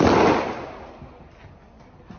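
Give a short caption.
Pistol shots fired as quick double taps: four pairs.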